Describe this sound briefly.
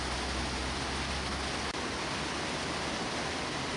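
Swollen river in flood, churning brown water rushing past bridge piers with a steady, loud rushing noise.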